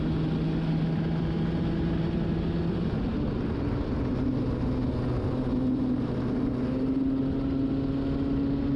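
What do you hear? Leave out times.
Racing kart engine at speed, heard onboard from the kart.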